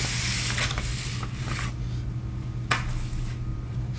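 Paper rustling and sliding as large prints are drawn out of a paper portfolio envelope, with a single sharp tap about three seconds in, over a low steady hum.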